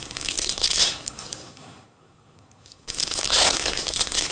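The foil wrapper of a trading-card pack crinkling and tearing as it is ripped open by hand. It comes in two bursts, one at the start and another about three seconds in.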